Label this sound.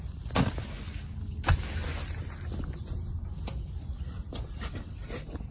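hoe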